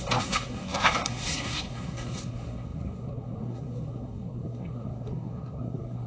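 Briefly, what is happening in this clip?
Pen writing and paper sounds on a desk.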